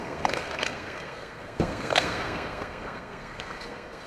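Ice hockey play: skate blades scraping the ice under a steady hiss, with sharp clacks of sticks and puck, the loudest two close together about two seconds in.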